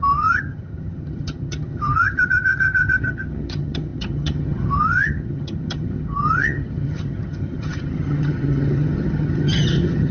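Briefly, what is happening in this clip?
Short upward-sliding whistles over a steady low hum.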